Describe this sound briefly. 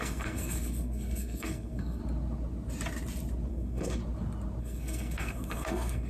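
Scattered clicks and rattles of plastic as a toy gel ball blaster and its battery pack are handled, ending with a sharp click as the battery pack snaps onto the blaster.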